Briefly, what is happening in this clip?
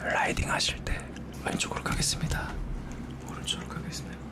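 A man whispering close to the microphone, ASMR-style, with a few soft clicks among the breathy words.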